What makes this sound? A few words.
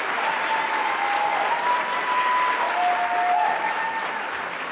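audience applause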